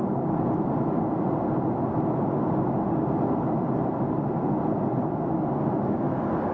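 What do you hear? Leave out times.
Steady in-flight cabin noise of a Boeing 777-300ER in descent, heard from a window seat beside the GE90-115B engine: an even rush of airflow and engine noise that does not change.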